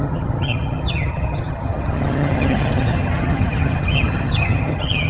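Outdoor ambience: a steady low rumble with small birds chirping, short downward-sliding chirps in quick pairs and threes, and fainter higher notes between them.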